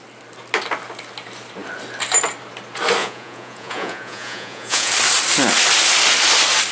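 Bubble wrap being handled and crinkled, with a few scattered crackles at first, then a dense, loud run of crackling from about five seconds in as it is squeezed and pulled out of the box.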